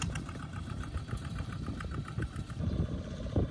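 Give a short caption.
Two-wheel walking tractors' single-cylinder diesel engines (Kubota ZT140 type) chugging as they pull loaded rice trailers over rough ground.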